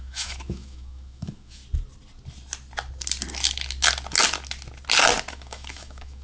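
A baseball card pack's wrapper being torn open and peeled back by hand: a run of crinkly rips, the two loudest a little after three and a half and four and a half seconds in.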